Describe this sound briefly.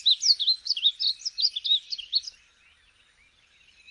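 Male painted bunting singing.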